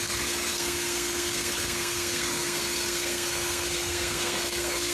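Broth simmering in a pan with pork steaks being laid back into it: a steady hiss over a steady low hum, with a faint tap about a second in.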